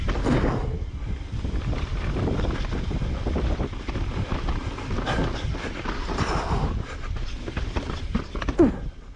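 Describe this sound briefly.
Mountain bike riding down a rough trail: a steady rumble of tyres on dirt and wind on the rider's camera microphone, broken by frequent knocks and rattles over bumps.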